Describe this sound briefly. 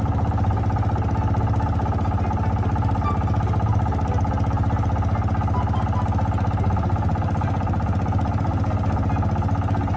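Engine of a small wooden fishing boat running at a steady speed while the boat is under way.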